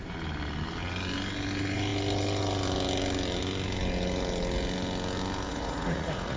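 Jeep Grand Cherokee ZJ's engine running at low revs while the vehicle crawls downhill over gravel, heard from inside the cab as a steady hum whose pitch wavers slightly.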